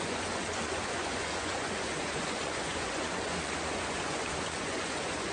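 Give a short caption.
Shallow rocky stream flowing steadily around a wading angler.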